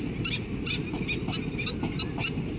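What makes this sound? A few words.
bird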